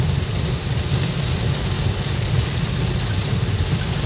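Torrential rain pelting a moving car's roof and windscreen, heard from inside the cabin, over a steady low rumble of the car on the wet road.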